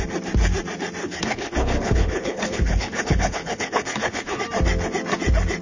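Hand saw cutting through a dry dead branch in rapid, steady back-and-forth strokes.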